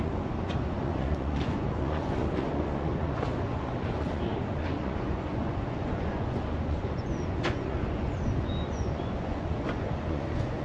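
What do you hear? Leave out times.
Steady outdoor background noise with scattered sharp clicks.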